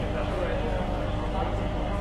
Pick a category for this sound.
Soundscapes > Urban